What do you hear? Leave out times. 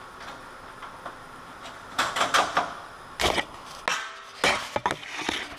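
Handling noise from a sheet-metal range hood as a strain relief connector is twisted into its knockout hole: scattered knocks and clatters.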